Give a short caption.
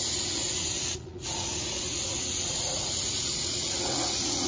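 Air-powered touch-up spray gun spraying rust paint: three bursts of hiss.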